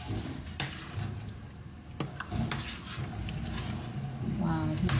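Spoon stirring thick rice congee in a stainless steel saucepan, with a few sharp clinks of the utensil against the pot, the loudest near the end.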